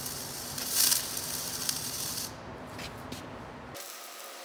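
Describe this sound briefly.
MIG welding arc crackling as tack welds go onto a new steel side-cutter plate on an excavator bucket.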